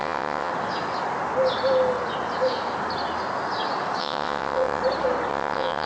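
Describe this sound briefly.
Summer-morning ambience of birds heard from a room: many small birds chirping and twittering without pause.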